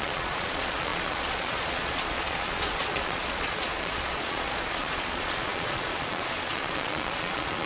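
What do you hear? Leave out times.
Steady rain falling.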